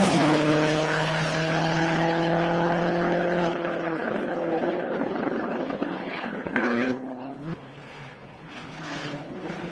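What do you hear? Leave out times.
Rally cars at full throttle on a tarmac stage.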